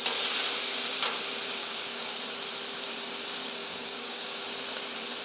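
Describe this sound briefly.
Picanha steaks sizzling in melted butter on a very hot Pit Boss griddle plate.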